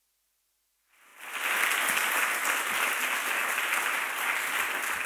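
Audience applauding a speaker onto the stage: steady clapping from a large seated crowd that fades in after about a second of dead silence and starts to die away near the end.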